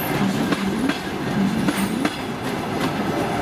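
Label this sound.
train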